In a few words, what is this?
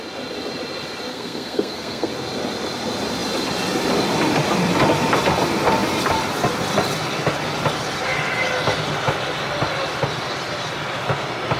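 steam train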